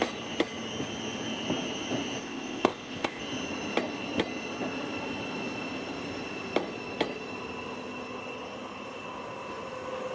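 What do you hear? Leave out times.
Siemens Class 717 Desiro City electric multiple unit passing slowly, its wheels clicking irregularly over rail joints and pointwork, dozens of sharp clicks over a steady rumble, with a thin high whine.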